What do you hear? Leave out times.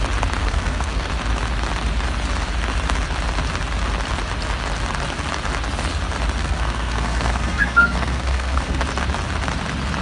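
Steady rain falling and pattering on the umbrellas overhead.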